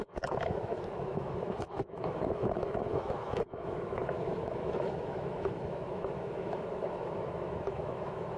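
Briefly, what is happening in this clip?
Pool water sloshing and splashing as a sea kayak capsizes, picked up by a microphone at the waterline that dips in and out of the water.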